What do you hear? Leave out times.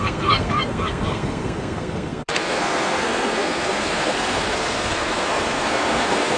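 Ocean surf washing steadily.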